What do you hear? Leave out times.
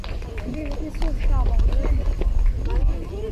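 Spectators and players yelling and cheering a hit.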